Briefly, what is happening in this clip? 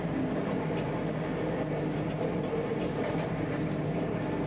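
Tatra T3S tram running along its track and gathering speed.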